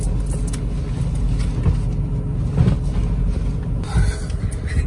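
Steady low rumble inside a car cabin, with rustling and handling of denim shorts as they are pulled on.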